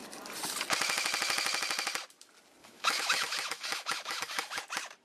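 Airsoft rifle firing on full auto: a rapid, even burst of about a second and a half, then after a short pause a second, longer burst of about two seconds.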